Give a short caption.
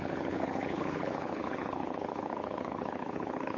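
Motor vehicle engines passing by on the road.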